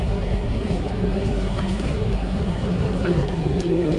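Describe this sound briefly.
Cabin noise inside an Airbus A320 taxiing after landing: a steady rumble with a steady hum held over it and a few faint clicks.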